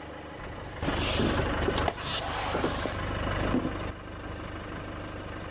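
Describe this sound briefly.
A car tyre rolling over and crushing objects, plastic detergent bottles among them, in four separate bursts of crunching and crackling over the car's steady idling engine.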